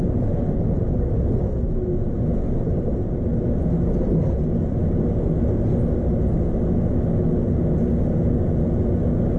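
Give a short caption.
A Scania K310UB bus's 8.9-litre five-cylinder DC9 diesel and ZF Ecomat six-speed automatic drivetrain, heard from inside the cabin, running with a steady low rumble.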